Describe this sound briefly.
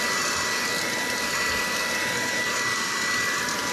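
Brigii MX30 cordless handheld vacuum with its brushless motor running at full suction, a steady high whine over rushing air as the nozzle is drawn along a car dashboard.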